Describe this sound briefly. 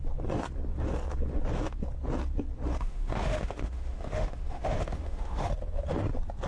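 Close-miked crunching and chewing of frozen shaved ice coated in matcha powder, a dense run of short crisp crunches with brief gaps between bites.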